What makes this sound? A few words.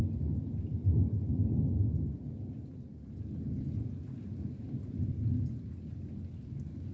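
thunder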